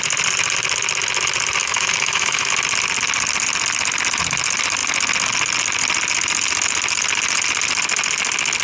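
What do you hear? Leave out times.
Homemade solenoid engine running fast, a rapid mechanical clatter from its coil-driven plunger and wire crank.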